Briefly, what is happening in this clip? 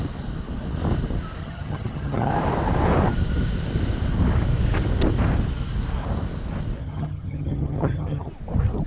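Airflow buffeting the camera microphone in flight under a tandem paraglider.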